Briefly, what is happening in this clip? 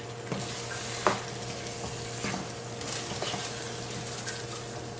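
Wooden spoon stirring potato cubes and chickpeas through a masala in a nonstick pot, with irregular knocks and scrapes of the spoon against the pot and a soft sizzle beneath.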